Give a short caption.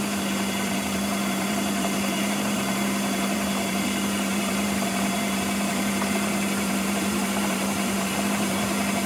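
Metal lathe running steadily while its cutting tool turns down a steel brake caliper guide pin to a smaller diameter: a constant low hum with a hiss over it.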